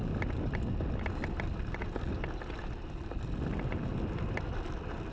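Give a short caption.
Mountain bike riding fast down a dirt and gravel trail: a steady roar of tyres on the ground, with many small clicks and rattles from the bike over bumps. Wind buffets the microphone.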